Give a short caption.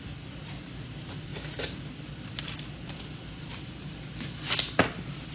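Keyboard cover in its card-and-plastic packaging being handled and picked at: irregular rustling and crinkling with scattered sharp crackles, over a steady low hum.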